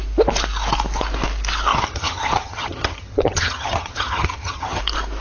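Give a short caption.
Close-miked crunching and chewing of a hard, crunchy purple crystal-shaped treat: many irregular sharp crackles as it is bitten and chewed, over a steady low hum.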